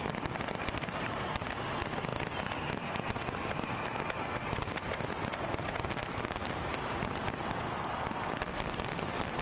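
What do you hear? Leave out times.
Aerial fireworks going off in a dense, unbroken barrage of bangs and rapid crackling, with no pause.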